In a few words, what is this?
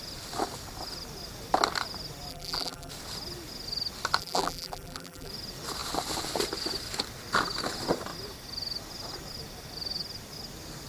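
insects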